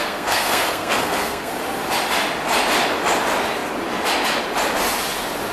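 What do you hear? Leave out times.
R46 subway cars rolling past along the platform, wheels clacking over the rail joints in quick repeated pairs.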